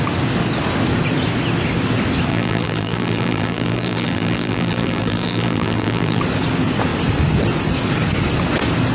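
A golf club striking a ball off the range turf: one sharp crack about nine seconds in, the loudest sound here. Faint bird chirps over steady outdoor background noise.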